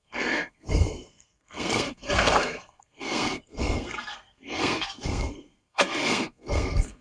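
A person breathing hard: about ten short, rhythmic breaths in and out, with silence between them.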